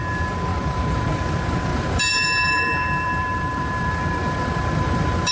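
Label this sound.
station bell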